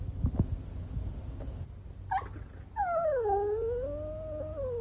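Siberian husky 'talking': a brief rising yip about two seconds in, then a long, wavering howl-like call that slides down in pitch and holds.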